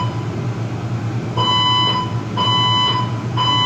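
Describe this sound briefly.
Fire alarm sounding the three-beep evacuation pattern.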